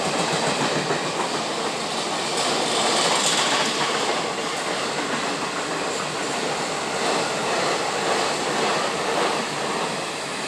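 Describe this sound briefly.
Express train running through the station at speed.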